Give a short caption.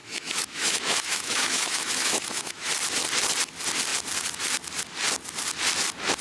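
Ground fountain fireworks spraying sparks with dense crackling over a hiss, played backwards.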